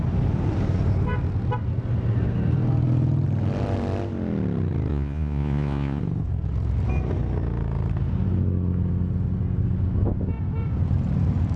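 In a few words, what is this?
motorcycle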